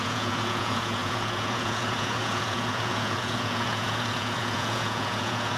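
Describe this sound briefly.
Allis-Chalmers 190XT tractor engine running steadily under load while pulling a Gehl 750 forage harvester that is chopping corn for silage.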